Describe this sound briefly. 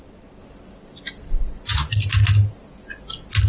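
Typing on a computer keyboard.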